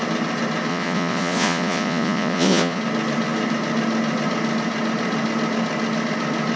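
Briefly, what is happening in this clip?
Vintage metal shaper's drive running with a steady mechanical hum.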